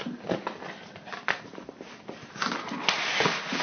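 Paper rustling as a sheet of stick-on name labels is drawn out of its envelope and handled: scattered small crackles and taps, then a longer rustle about three seconds in.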